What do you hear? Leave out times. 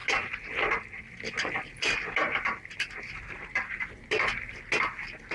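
A spoon stirring fava beans in a stainless steel pot, with irregular scrapes and clinks against the pot, some of them loud, over a faint steady hiss.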